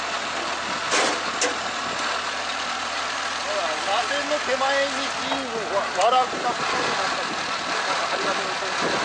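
Kubota ARN460 rice combine's diesel engine running steadily while the machine stands still, with two sharp clicks about a second in.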